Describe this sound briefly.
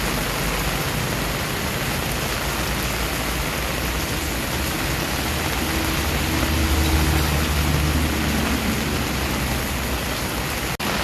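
Heavy rain falling steadily on a paved driveway and garden leaves, an even dense hiss.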